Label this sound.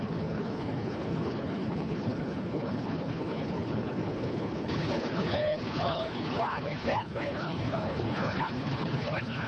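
sea and wind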